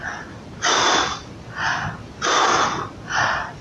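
A woman's mouth-made swimming breaths, puffing air out hard through pursed lips and drawing softer breaths in between, in a steady rhythm about three times over, miming a swimmer's breathing.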